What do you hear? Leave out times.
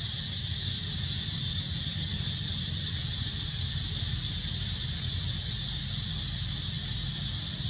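Steady high-pitched drone of insects in the forest, unchanging throughout, over a low rumble of wind.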